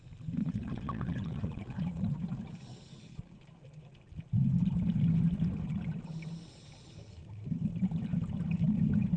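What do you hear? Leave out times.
A scuba diver breathing through a regulator underwater. Each breath is a short hiss on the inhale.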